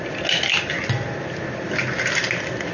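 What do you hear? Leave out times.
Eggs being cracked for batter.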